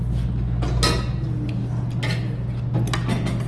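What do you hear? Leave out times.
Metal spoon and chopsticks clinking against bowls while eating: a handful of sharp clinks.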